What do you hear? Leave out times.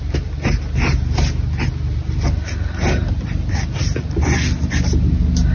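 Colored pencil shading lightly on sketchbook paper: faint, quick, irregular scratching strokes.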